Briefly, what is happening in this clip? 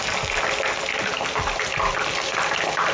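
Thick rings of young jackfruit deep-frying in hot oil in a pan, sizzling steadily with a constant patter of small crackles and pops.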